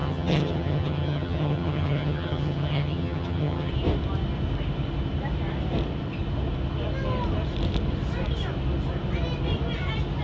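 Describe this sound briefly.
Steady low rumble of a Walt Disney World Mark VI monorail running along its beam, heard from inside the passenger cabin, with a few short clicks. People talk indistinctly in the background.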